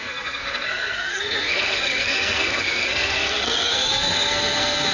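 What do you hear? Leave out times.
Electric motor and gearbox of a scale RC crawler truck whining as it drives.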